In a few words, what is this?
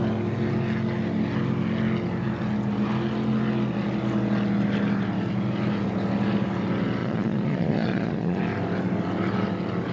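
engine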